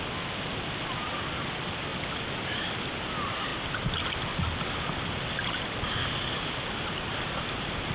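Low, steady wash of sea water and small waves around a camera held at water level, with a couple of faint knocks a little after three and a half seconds in.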